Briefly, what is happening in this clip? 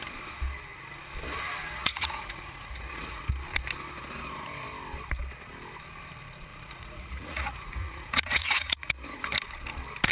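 Dirt bike engine running hard under load, its note rising and falling with the throttle over rough ground.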